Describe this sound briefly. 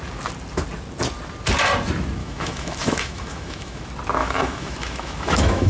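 A large sawn log round being rocked and walked on its edge across gravel: scraping bark and wood, crunching steps and several knocks, with heavy thuds as the round lands.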